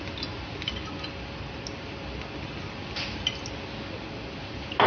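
Fish sauce poured from a bottle into a metal tablespoon and tipped into a ceramic bowl: faint small drips and ticks. About five seconds in comes one sharp, loud clink that rings briefly.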